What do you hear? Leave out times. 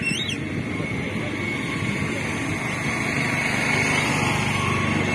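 Road traffic.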